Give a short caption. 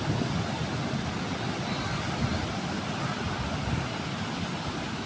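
Steady low rumble of wind and surf at the beach, with wind buffeting the microphone.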